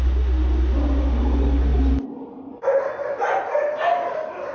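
A steady low hum cuts off abruptly about two seconds in. From about three seconds in, dogs are barking and yipping in repeated calls.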